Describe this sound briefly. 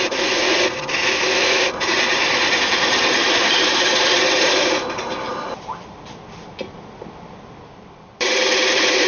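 Sandpaper held against a black walnut bowl spinning on a wood lathe: a steady rasping hiss with a few light clicks.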